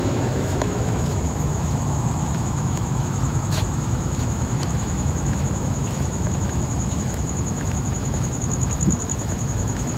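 A cricket trilling steadily in one high, unbroken chirr, over a low rumble and a few faint clicks.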